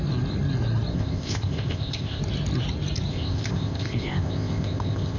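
Dog gnawing on a bone, with scattered short crunching clicks, over a steady low hum and a few faint bird chirps.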